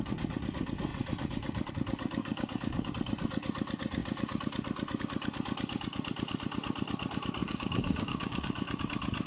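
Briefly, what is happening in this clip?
A two-wheel walking tractor's single-cylinder diesel engine running steadily with a fast, even chug while it works a flooded rice paddy.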